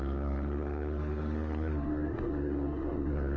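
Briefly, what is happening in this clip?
Bajaj Pulsar NS200's single-cylinder engine through an aftermarket Akrapovic exhaust, revving as the motorcycle gets under way.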